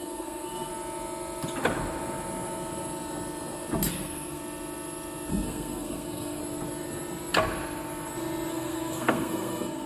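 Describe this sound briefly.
Schwarze-Robitec CNC tube bending machine running with a steady hum, broken by sharp clunks at irregular intervals and two short swells of rushing noise.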